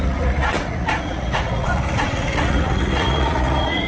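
Heavy meat cleaver chopping meat on a wooden log chopping block, repeated sharp chops about two a second.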